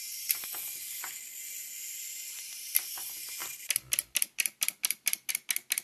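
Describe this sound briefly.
Clockwork wind-up toys running on a tabletop. First comes a steady high whirr of the spring motor.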